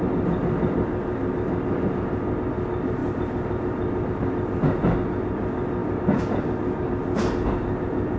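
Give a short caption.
KiHa 25 series diesel railcar running between stations: a steady engine and running noise, with occasional sharp clicks of the wheels over rail joints.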